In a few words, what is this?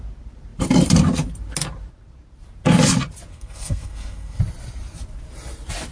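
blade sharpening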